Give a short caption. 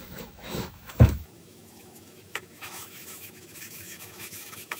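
Stick of charcoal scratching faintly across drawing paper in short, irregular strokes.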